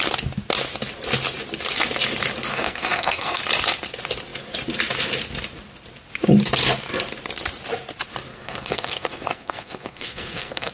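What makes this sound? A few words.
foil wrapper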